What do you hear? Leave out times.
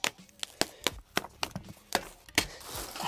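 Foam padding and plastic wrap being pulled off a bicycle frame: rustling broken by many irregular sharp snaps and taps.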